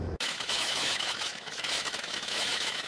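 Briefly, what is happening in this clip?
Wind and road rumble picked up by a bicycle-mounted camera while riding.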